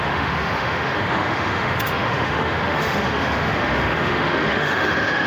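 Steady running noise of a moving escalator mixed with the hum of street traffic, with a faint high whine coming in near the end.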